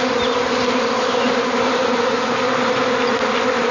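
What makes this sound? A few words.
honeybee swarm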